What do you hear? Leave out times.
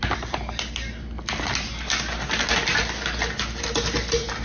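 Frozen fruit pieces poured into a plastic blender jar.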